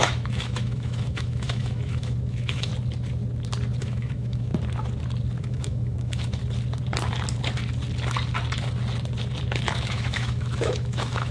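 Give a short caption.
Hands kneading, pressing and stretching glossy slime mixed with glitter slime: irregular squishy clicks, pops and crackles.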